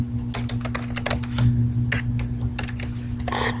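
Typing on a computer keyboard: an irregular run of quick key clicks over a steady low hum.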